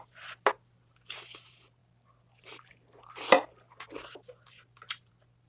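Close-up eating sounds: spicy instant noodles slurped and chewed, a run of short, irregular wet mouth noises, with the loudest slurp about three and a half seconds in.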